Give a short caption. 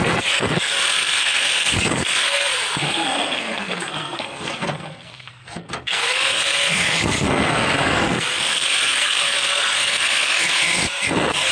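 Electric angle grinder running against square steel tubing, its loud rough grinding noise rising and falling over a steady motor whine.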